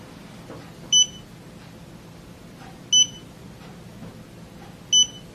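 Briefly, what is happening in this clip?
Clean Meds CM222 fingertip pulse oximeter's built-in buzzer sounding its low-SpO2 alarm.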